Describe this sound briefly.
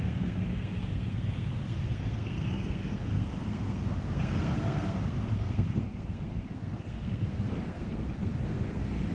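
Steady low rumble of motorcycle and car traffic, with wind buffeting the microphone.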